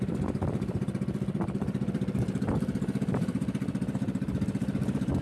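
Small motorboat engine running steadily under way, with a fast, even throb.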